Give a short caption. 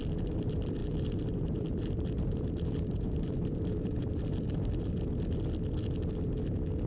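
Sports car running flat out at about 320 km/h top speed, recorded on board.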